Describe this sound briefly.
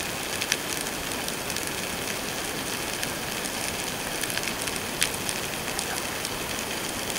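Underwater ambient sound picked up by a camera in a waterproof housing: a steady hiss with scattered, irregular sharp clicks.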